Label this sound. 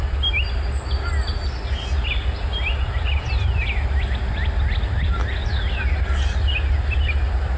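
train horn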